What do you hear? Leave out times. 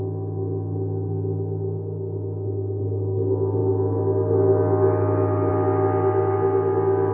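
Gong played for a sound bath, ringing in a long continuous wash of many overlapping tones.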